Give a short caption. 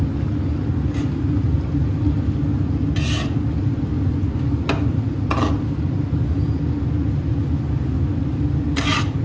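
Plov rice being stirred in a large pot.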